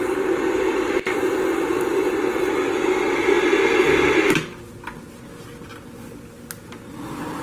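Portable TV's small speaker hissing with static from an untuned channel, cutting off suddenly a little past halfway; a couple of faint clicks follow.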